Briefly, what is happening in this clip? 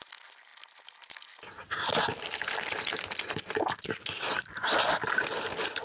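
Close-miked eating sounds of a person eating black-bean-sauce noodles and rice: irregular chewing and mouth noises mixed with short clicks and scrapes of a utensil on the metal tray.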